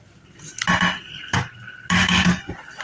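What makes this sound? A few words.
spice grinder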